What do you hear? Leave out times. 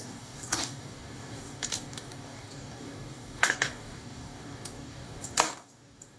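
Small metal parts and a screwdriver clicking and tapping against the metal body of a Kodak Retina IIIS camera as parts are fitted to its top deck: scattered sharp clicks.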